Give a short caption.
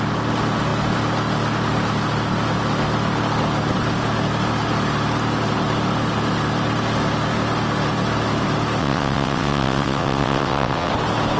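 Boat engine running steadily at an even speed, heard from aboard.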